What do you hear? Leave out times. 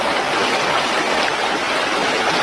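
Rushing mountain stream: water running steadily over rocks.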